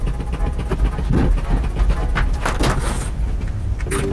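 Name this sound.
metal ruler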